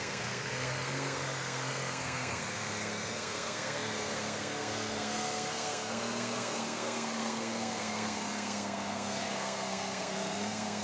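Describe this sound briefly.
Turbocharged diesel engine of a light pro stock pulling tractor running at full throttle under heavy load as it drags the weight sled down the track. Its note wavers but holds steady and loud.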